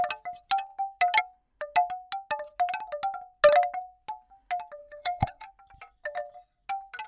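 Bamboo wind chimes: hollow wooden tubes knocking together at an irregular pace, a few clacks a second, each with a short hollow ring. The loudest knock comes about three and a half seconds in.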